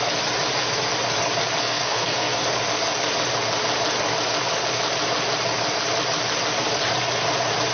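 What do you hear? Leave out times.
Teletype Model 19's Model 15 typebar page printer clattering steadily as it prints out a received message, its motor running underneath.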